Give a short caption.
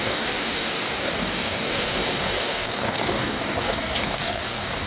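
Water trickling steadily down a wet rock face.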